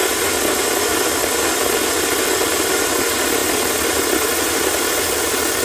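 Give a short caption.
Homemade turbocharger gas turbine jet engine running loudly with a rushing noise.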